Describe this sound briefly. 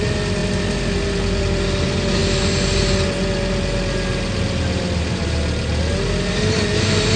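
Scania N230UD double-decker bus's five-cylinder diesel engine under way, heard from the upper deck. It climbs in pitch as the bus pulls away.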